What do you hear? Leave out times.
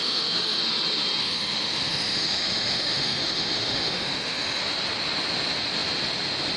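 JETPOL GTM100 micro jet engine running steadily at idle: a constant high turbine whine over a loud, even rush of intake and exhaust noise.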